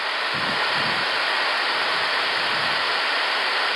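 Steady rushing hiss of airflow and air conditioning on the Airbus A380 flight deck during a high-speed descent, with a low rumble underneath from about half a second in.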